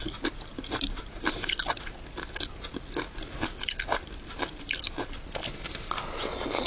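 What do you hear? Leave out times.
Close-up eating sounds.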